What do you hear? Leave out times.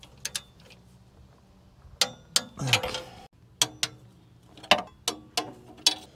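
About a dozen irregular sharp clicks and clanks of hand tools on metal.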